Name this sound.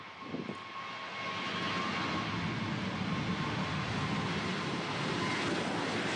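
jet engine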